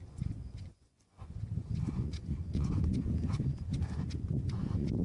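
Hoofbeats of a young Quarter Horse colt moving around its handler on a lead line in deep arena sand: dull, irregular thuds, with a brief lull about half a second in and growing louder after it.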